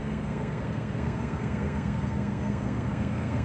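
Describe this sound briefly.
Freight wagons rolling past on the rails.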